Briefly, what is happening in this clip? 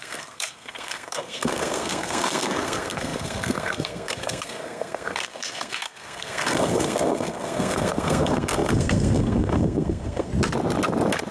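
Skateboard wheels rolling over rough asphalt with a steady rumble, broken by the sharp cracks of the tail popping and the board slapping down as flip tricks are tried.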